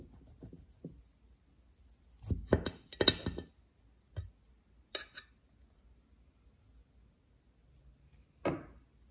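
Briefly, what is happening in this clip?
Serrated knife sawing through a loaf cake and clinking and scraping against a ceramic plate.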